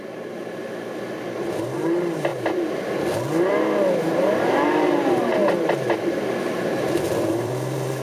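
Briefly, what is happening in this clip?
SoundRacer V12 engine-sound simulator playing its recorded Ferrari 512 BB LM twelve-cylinder engine through the car's stereo speakers, following the revs of a stationary Daihatsu Move L600S turbo.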